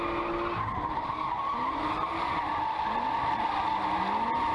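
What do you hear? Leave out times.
BMW E36 318 Compact with a swapped-in 2.8-litre straight-six, drifting: the engine revs climb and drop again and again while the rear tyres squeal in a steady high tone.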